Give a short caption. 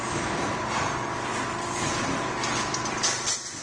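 Automatic fence mesh panel welding and bending machine running.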